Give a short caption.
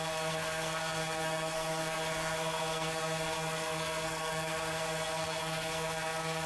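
A steady, unchanging pitched drone with many overtones, holding the same note and loudness throughout.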